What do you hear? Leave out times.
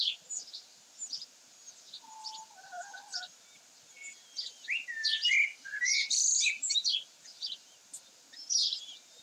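Birds chirping: many short, high, squeaky notes in quick succession, with several louder, busier bursts and a few gliding calls among them.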